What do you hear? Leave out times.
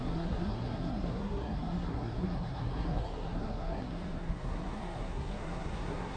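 A vehicle driving slowly through a wet tunnel: steady engine and tyre noise on the puddled floor.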